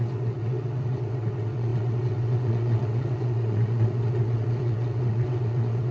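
A steady low machine hum with no change in pitch, like a running fan or appliance.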